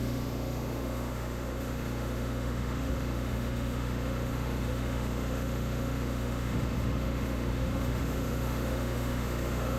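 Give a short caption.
Small gasoline engine of a direct-drive pressure washer running under load while the wand sprays.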